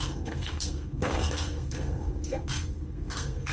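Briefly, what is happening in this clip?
Plastic food tubs and packaging being handled and set down on a tabletop: a scatter of light clicks and knocks.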